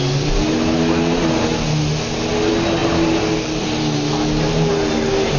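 Hoover Empower Commercial Hush upright vacuum cleaner running steadily, an even rush of motor and airflow with a thin high whine on top.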